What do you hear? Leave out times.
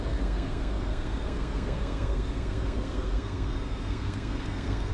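Cabin noise inside a Boeing 757-200 on the ground before takeoff, its Rolls-Royce RB211-535E4 engines running at low power. A loud, steady rumble with a thin high whine on top.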